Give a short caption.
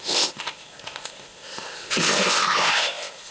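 Masonry work with a steel trowel: irregular scrapes of the trowel working mortar against concrete blocks, with a few sharp knocks.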